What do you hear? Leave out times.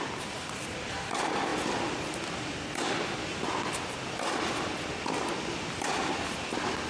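Tennis balls struck by a racket in a rally on an indoor hard court.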